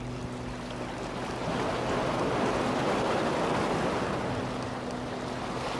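Sea waves washing against breakwater rocks, one surge swelling loud in the middle and easing off, with wind on the microphone.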